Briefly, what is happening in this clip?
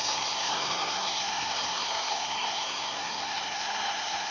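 Extreme 350X electric RC helicopter's motors whining with its rotors whirring as it hovers and manoeuvres low over the ground.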